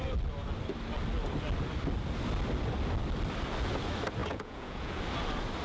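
Wind buffeting the microphone over the rush of sea water along the hull of an offshore racing yacht under sail, with a brief click about four and a half seconds in.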